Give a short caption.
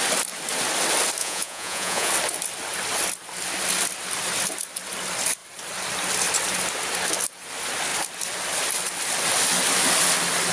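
Sea surf washing on a rocky shore: a steady rush of water that breaks off and builds up again many times.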